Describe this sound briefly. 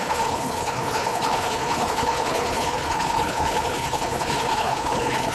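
A steady mechanical drone.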